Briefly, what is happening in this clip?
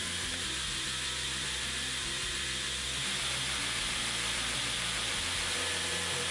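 Homemade belt grinder running steadily, its three-phase electric motor driving the abrasive belt.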